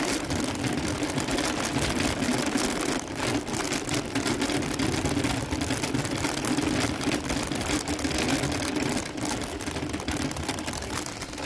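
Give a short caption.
Wheels rolling over a gravel and dirt road, crackling steadily under a small motor's even whir.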